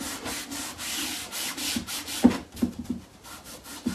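Cloth rubbing back and forth over the waxed, chalk-painted wooden top of a piece of furniture, at about five quick strokes a second, buffing off excess Dixie Dirt wax. The rubbing stops a little past halfway, and a few soft thumps follow.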